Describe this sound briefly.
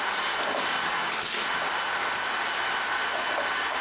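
Steady loud mechanical hum of machinery running, with a few light clicks and one brief scrape as the pecan cracker's metal pocket fittings are handled and pulled off the rotor.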